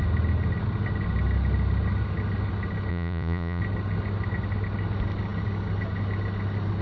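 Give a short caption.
JAKI industrial overedge sewing machine running steadily while fabric is fed through it, stitching a scalloped pico edge.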